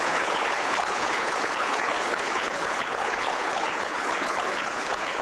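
Audience applauding steadily, a dense sustained clapping from many hands.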